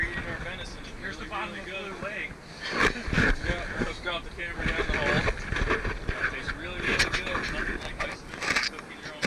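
Indistinct talk between several people, with a few sharp knocks and a low rumble underneath that drops away near the end.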